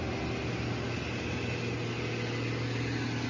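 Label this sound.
truck engine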